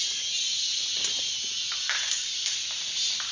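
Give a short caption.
Insects chirring steadily in the trees.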